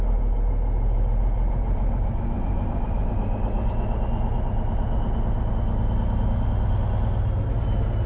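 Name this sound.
truck engine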